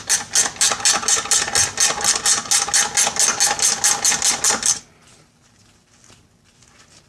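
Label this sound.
ratchet wrench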